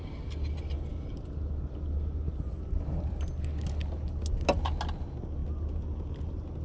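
Small clicks and ticks of a spinning reel and hook being handled as a giant freshwater prawn is landed and unhooked, a short run of them a second or so in and a denser cluster past the middle, over a steady low rumble.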